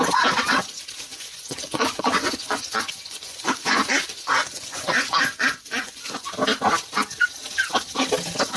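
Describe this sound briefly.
Domestic ducks feeding on grain off the ground. Short quacking calls come in clusters, and a steady run of quick clicks and pecks of bills on the dirt sounds throughout.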